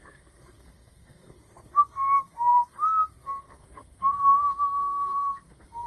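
A person whistling: a few short notes, then two longer held notes.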